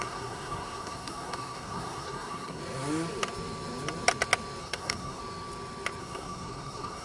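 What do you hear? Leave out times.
Scattered sharp clicks of metal parts and tools being handled around an engine's air intake hose and clamp, over a steady background hum.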